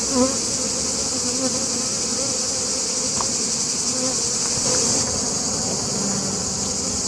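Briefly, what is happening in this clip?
Honeybees buzzing around an open hive during a frame inspection, a wavering low hum, over a steady high-pitched drone.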